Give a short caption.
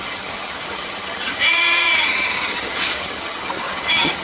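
Sheep in a grazing flock bleating several times.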